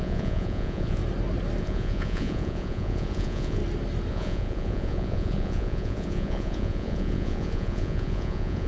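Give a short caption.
Steady low mechanical hum with indistinct background voices, and scattered light clinks of a spoon and fork on a plate.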